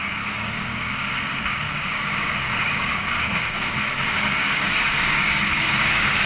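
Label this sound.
motorcycle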